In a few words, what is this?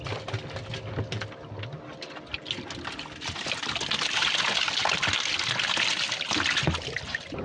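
water pouring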